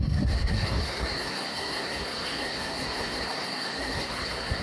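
High-pitched insect chirping, an even pulse about six times a second over a steady high hum, with a little low wind rumble on the microphone in the first second.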